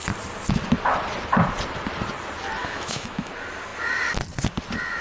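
Scattered knocks and taps of hands kneading khoya and wheat-flour dough on a plate, the loudest a sharp knock about four seconds in. A few short calls, like a crow's caw, come in between.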